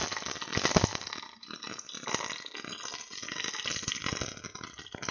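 Chopped green chillies, onion, garlic and dried red chillies sizzling in hot oil in a steel pot. The oil spits and crackles throughout, with the sharpest pop about a second in. This is the tempering (tadka) stage of the frying.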